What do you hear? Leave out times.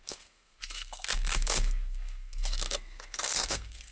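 Velcro hook-and-loop strips being peeled off one by one, each pull a ripping tear.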